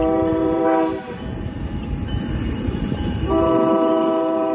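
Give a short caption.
Florida Central Railroad GP9RM diesel locomotive sounding its horn in a series of long and short blasts, mostly long with two short ones, the pattern of a grade-crossing warning. Under the horn, the locomotive's engine and rolling rumble grow louder as it draws near and passes.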